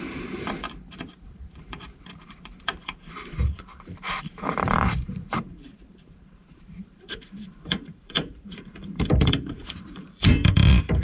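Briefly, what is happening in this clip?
Scattered small clicks, taps and scrapes of an M.2 drive being fitted into its motherboard slot and a screwdriver working at its retaining screw.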